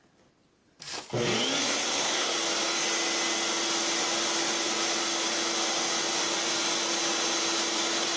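Shop vac switched on with a click after about a second and a half, its motor whining up to speed and then running steadily as the bare hose sucks dust from the refrigerator's condenser coils. Near the end it is switched off and starts to wind down.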